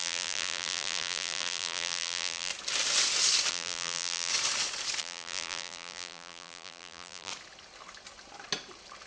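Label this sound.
plastic bag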